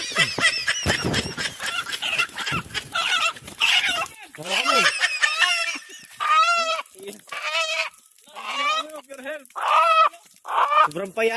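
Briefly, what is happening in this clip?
A rooster squawking over and over in alarm as it is chased down and grabbed by hand.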